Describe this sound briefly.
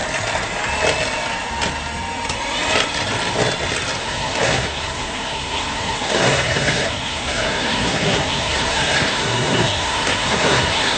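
Philips electric hand mixer running steadily, its beaters whisking eggs and sugar in a plastic bowl until pale and fluffy, with light clicks of the beaters against the bowl.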